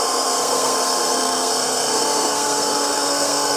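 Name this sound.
chop saw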